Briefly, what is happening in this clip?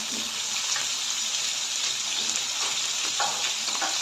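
Fish steaks shallow-frying in hot oil: a steady sizzle with scattered crackles and a few louder pops.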